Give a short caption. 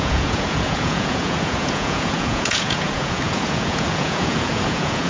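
Dry branches being snapped by hand for firewood.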